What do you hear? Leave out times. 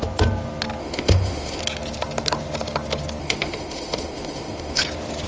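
Scattered clicks and clinks of a hand tool and small steel parts as the sector arms are taken off a lathe's indexing plate.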